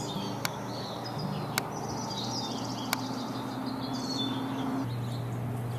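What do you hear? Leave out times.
Wild birds chirping and trilling in many short, high notes, over a steady low hum.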